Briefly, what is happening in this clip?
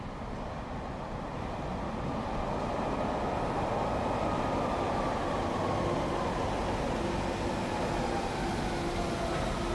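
London Underground 1992 Stock tube train braking into a platform, its traction-motor whine falling steadily in pitch as it slows, over a heavy tunnel rumble. After a short steady hum while it stands, the whine rises again as the train accelerates away.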